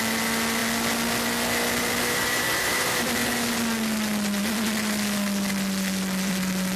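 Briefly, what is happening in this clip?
The Gibson V8 of an LMP2 race prototype, heard onboard, runs at moderate, fairly low revs. Its note rises gently and steps down several times at gear changes, over a steady high-pitched whine.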